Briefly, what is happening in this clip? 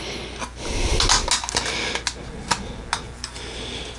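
Small plastic clicks and rustles from a DJI Mini 2 SE drone being handled and a protective piece being pulled off it: faint, irregular clicks.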